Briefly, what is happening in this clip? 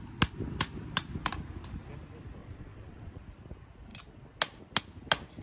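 Hand hammer striking a steel knife blade on a small round steel anvil: light, ringing finishing blows to flatten the blade.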